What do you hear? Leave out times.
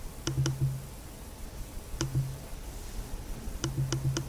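Steady low electrical hum and hiss with irregular small clicks, some single and some in quick runs of two to four, each trailed by a short low buzz.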